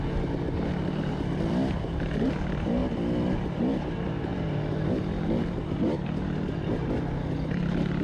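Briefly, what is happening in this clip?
Off-road motorcycle engine under way, its pitch rising and falling again and again as the throttle is worked.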